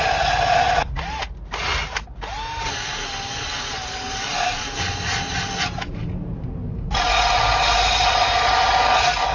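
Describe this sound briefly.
Cordless drill spinning a wire wheel against the rusty steel of a car's rear wheel arch, scrubbing the rust back to clean metal. It runs in long bursts with a few short stops.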